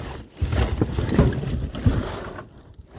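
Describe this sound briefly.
Rustling and crinkling of plastic bags and cardboard as rubbish is pushed about by hand in a bin, in three long stretches with short pauses between.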